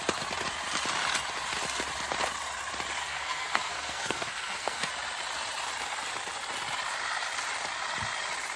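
Battery-powered olive harvester working in an olive tree's branches: a steady rustling rattle of leaves and twigs, dotted with many sharp clicks as the tines strike the branches and olives.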